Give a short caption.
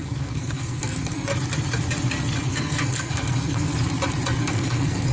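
Breakfast sausage sizzling and crackling in a hot cast-iron pan as it is stirred with a spatula, with many small pops over a steady low hum.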